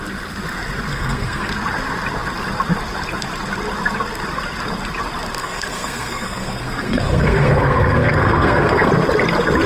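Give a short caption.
Scuba diver breathing through a regulator underwater: slow swells of exhaled bubbles rumbling and gurgling.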